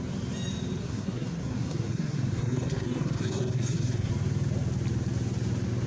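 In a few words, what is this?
engine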